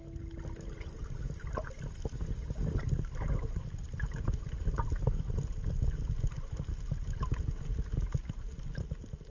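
Underwater sound picked up by a camera in shallow sea water: a steady low rumble of moving water with many scattered sharp clicks and crackles, fading out near the end.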